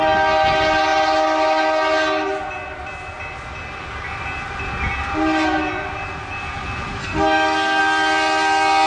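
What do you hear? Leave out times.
Union Pacific freight locomotive's air horn sounding for a grade crossing.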